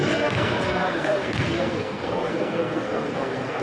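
A basketball bounced a few times on a hardwood gym floor, each bounce a sharp slap with a short echo in the large hall: the free-throw shooter dribbling before his shot, with voices in the background.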